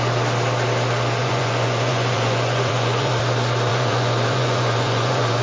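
Panasonic EAS-6PH31CV1 5.5 cm speaker unit sounding a steady low hum, with a faint hiss above it.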